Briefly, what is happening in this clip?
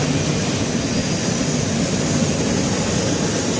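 Continuous mercerising range running: a steady machine hum and hiss from its rollers and drive motors, with a constant low hum and a high hiss.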